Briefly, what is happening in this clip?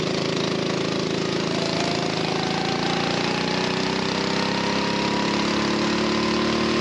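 Racing kart engine under full throttle, its pitch climbing slowly and steadily as the kart gathers speed.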